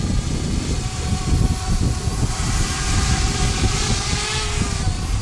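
Parrot Bebop quadcopter's propellers whining, rising and falling slightly in pitch, under heavy wind buffeting on the microphone.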